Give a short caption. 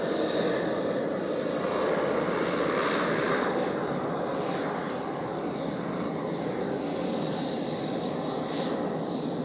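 Pilatus PC-12's single Pratt & Whitney Canada PT6A turboprop engine and propeller running as the aircraft rolls out along the runway after landing.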